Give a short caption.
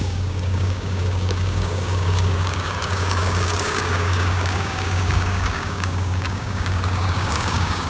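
16 mm scale garden-railway train, a small Corpet Louvet locomotive hauling wagons, running past on the track: the wheels roll and click over the rails.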